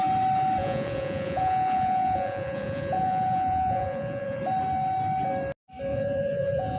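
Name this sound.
train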